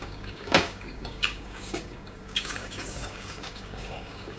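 Close-miked eating at a table: chewing and mouth sounds from people eating by hand, with one sharp click or knock about three-quarters of a second in and a few fainter clicks after.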